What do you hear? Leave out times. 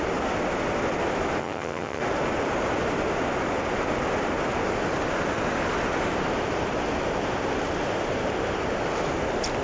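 Steady rush of flowing creek water running over a shallow riffle.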